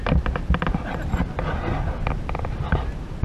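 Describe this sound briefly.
Scattered sharp clicks and knocks with rustling from riders settling onto a chairlift chair as it pulls out of the station.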